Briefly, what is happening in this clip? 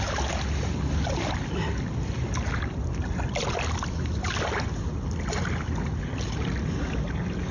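Steady low rumble of wind on the microphone and the sea.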